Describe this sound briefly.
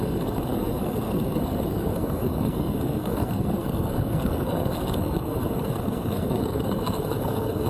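Motorcycle engine running at a steady road speed, its pitch drifting slowly up and down, under loud wind rush on the bike-mounted camera's microphone.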